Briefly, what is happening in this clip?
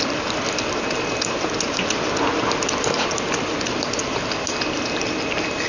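Ragdoll cat lapping water from a stainless steel bowl: quick, irregular wet clicks of the tongue.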